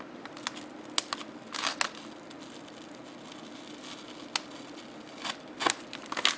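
Crinkling of a metallised anti-static bag being handled while its label is slit with a small knife: scattered crackles and clicks, a quiet stretch in the middle, and a busier run of crinkling near the end.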